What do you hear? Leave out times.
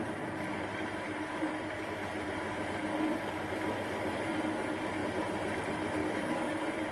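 Well-used Chinese metal lathe running steadily while a half-inch twist drill is fed from the tailstock through spinning cast aluminium: an even motor and gear hum with a few held tones under the noise of the drill cutting.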